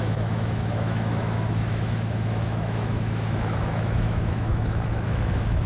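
Extra 300 aerobatic plane's six-cylinder Lycoming piston engine idling as it taxis, a steady low drone with its propeller turning. Some wind rumble on the microphone comes in near the end.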